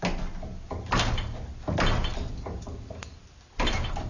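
A locked wooden door rattling and thudding in its frame as it is shoved by hand about four times without giving. The shoves make window panes in the next room vibrate.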